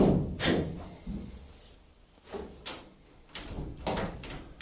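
A string of metal clunks and knocks, the loudest just after the start and another near the end, as a locomotive's air-filter cassette and its housing panel are handled and fitted into place.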